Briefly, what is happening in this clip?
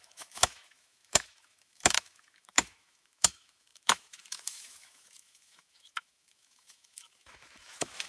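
Marbles 700DB double-bit hatchet chopping into a fallen dead log.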